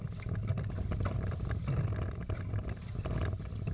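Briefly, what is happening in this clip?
Water rushing and slapping against the hulls of a Prindle 16 sailing catamaran under way, under a low, deep rumble of wind on the camera.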